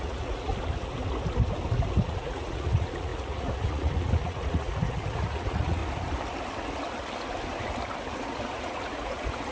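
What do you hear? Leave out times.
Shallow river water flowing over stones, a steady rushing trickle.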